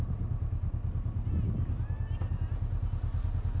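Motorcycle engine running steadily while riding, a fast low pulsing heard from on the bike.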